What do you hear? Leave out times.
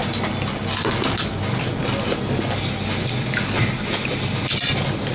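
Eating sounds at a table: scattered short clicks of a spoon against a plastic bowl and chewing noises, over a steady low hum.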